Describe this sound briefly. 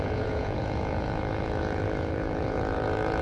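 Motor scooter engine running steadily while riding, with a heavy rumble of wind on the microphone.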